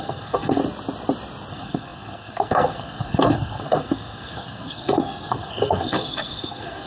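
Irregular clicks and knocks of hand tools and parts being handled during mechanical work, a few a second, with the loudest knocks about two and a half to three and a half seconds in.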